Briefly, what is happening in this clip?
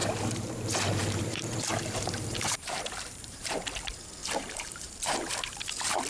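Water splashing from blue peacock bass striking surface lures.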